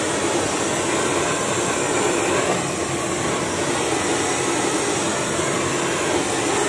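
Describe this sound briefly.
LPG torch burning through a MAPP-type torch head fed from a gas cylinder: a brief hiss of gas.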